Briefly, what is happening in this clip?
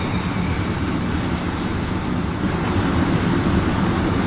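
Steady running drone and hum inside the cab of a Class 7E electric locomotive under way.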